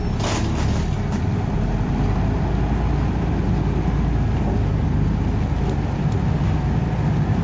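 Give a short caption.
Volvo B7RLE bus's six-cylinder diesel engine and ZF automatic gearbox heard from inside the saloon while under way: a steady low drone.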